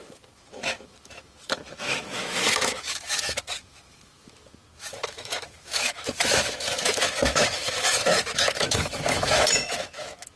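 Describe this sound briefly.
Scraping and rubbing in four irregular bouts.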